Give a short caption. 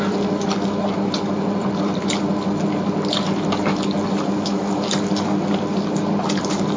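Two people eating whole roast chicken and rice with their hands: wet chewing and lip-smacking clicks, scattered irregularly, over a steady low hum.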